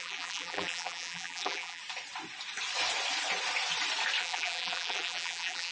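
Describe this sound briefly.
Chicken 65 pieces deep-frying in hot oil in a kadai: a steady sizzling hiss thick with crackles and pops.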